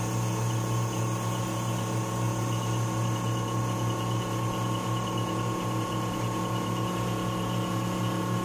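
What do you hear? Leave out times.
Shipboard air conditioning plant machinery running: the AC blower fan and refrigeration compressor give a steady hum with several constant tones that does not change.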